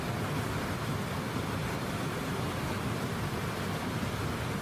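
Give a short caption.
Muddy floodwater rushing over a dam spillway crest, a steady dense rush of falling water.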